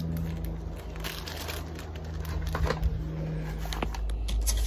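Clear plastic sample bags of pipe tobacco rustling as they are handled, in faint, irregular crackles.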